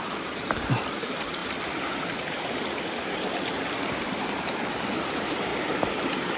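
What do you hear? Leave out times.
Shallow creek running over rocks, a steady rushing and trickling of water.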